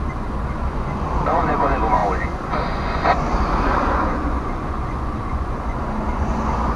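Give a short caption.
Steady low rumble of an idling car and surrounding traffic heard from inside the car's cabin, with a voice speaking faintly at a couple of points.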